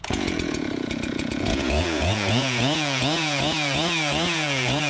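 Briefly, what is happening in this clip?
Large two-stroke chainsaw revved up and down several times.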